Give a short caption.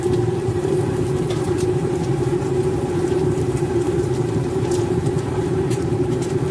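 Steady low roar and sizzle of a street-cart fryer: a pressurized kerosene burner heating a wok of oil while rice-flour cakes (bột chiên) deep-fry in it, with motor traffic running underneath.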